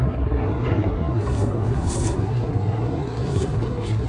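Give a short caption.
Steady low rumble of motor traffic, an engine drone with no clear changes.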